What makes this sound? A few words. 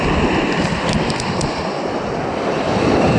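ocean waves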